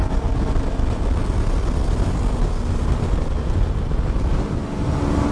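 Motorcycle engine running at a steady cruise, with wind rushing over the rider's microphone.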